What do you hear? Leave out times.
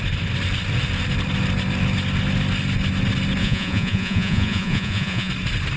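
Onboard sound of a historic saloon race car's engine at racing speed, its note rising through the revs and dropping back at gear changes and for corners, with a steady hiss of wind and road noise.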